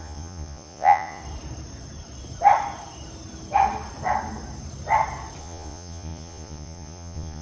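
A neighborhood dog barking, a string of about five single barks roughly a second apart that stop a little past four and a half seconds in.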